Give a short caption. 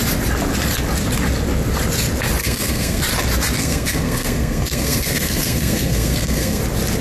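Rottweiler puppies' paws scuffling and rustling through loose wood-shavings bedding, a scatter of small irregular crackles.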